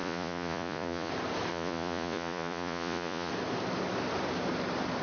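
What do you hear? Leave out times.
Motorboats passing at speed: a steady rush of wake water and surf, with wind on the microphone, over the low hum of their engines.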